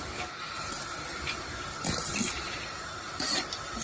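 A spoon scraping and knocking against a cooking pot as drained boiled rice is spooned on as the top layer of a biryani. It is quiet for about two seconds, then come a few soft scrapes and knocks, the sharpest about three and a half seconds in.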